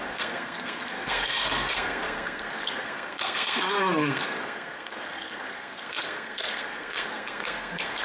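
Chewing and crunching of crisp toasted coconut chips, in a run of dry clicks and crackles. About four seconds in comes a short hummed 'mmm' that falls in pitch.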